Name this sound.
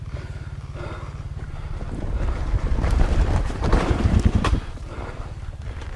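dirt bike engine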